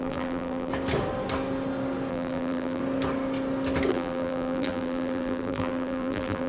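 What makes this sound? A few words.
machinery hum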